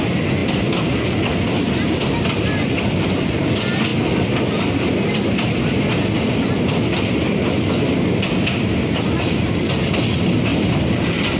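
Passenger train running steadily across a steel truss railway bridge, heard from inside the carriage by an open window: a continuous rumble with faint scattered clicks.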